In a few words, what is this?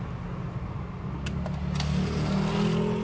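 electric screwdriver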